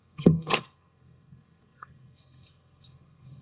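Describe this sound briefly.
Small birds calling with many short falling chirps over a steady high drone.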